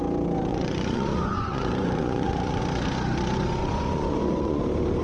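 Go-kart engine running hard, heard from on board; its pitch dips briefly about one and a half seconds in, then climbs steadily as it accelerates.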